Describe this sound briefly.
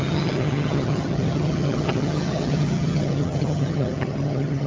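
A motor or engine running steadily with a low, even hum, with a couple of faint clicks over it.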